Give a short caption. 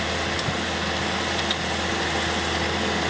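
Deutz-Fahr Agrotron 180.7 tractor's diesel engine running steadily under load while pulling a power harrow and seed drill.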